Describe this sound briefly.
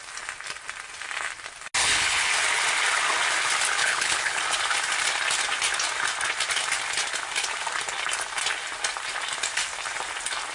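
Egg frying in hot oil in a nonstick pan: steady sizzling with many small crackling pops.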